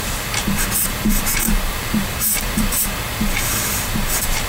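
Dry-erase marker drawing on a whiteboard: a string of short, faint strokes, about two a second.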